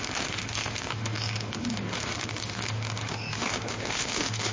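Plastic wrapper of a Golden Oreo biscuit packet crinkling and crackling as it is handled, with one sharper crackle about three and a half seconds in, over a steady low hum.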